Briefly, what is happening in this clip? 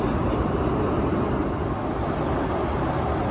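Steady airflow and engine noise inside a Boeing 777 airliner cabin in flight, an even rumble and hiss.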